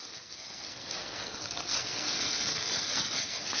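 Plastic packaging rustling continuously as a small item is unwrapped by hand, a hissing rustle that grows steadily louder over a few seconds.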